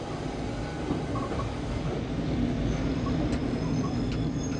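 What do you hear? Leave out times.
Meitetsu Komaki Line electric train running, heard from the driver's cab: a steady rumble of wheels on rail that grows slightly louder.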